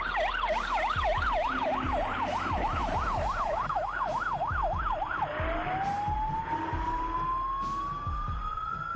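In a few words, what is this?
siren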